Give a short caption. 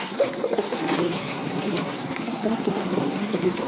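Motorcycle engine running at low speed over rough ground, with knocks and rattles from the bumps.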